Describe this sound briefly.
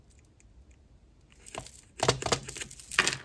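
Hands handling small craft supplies on a desk: a few faint light clicks.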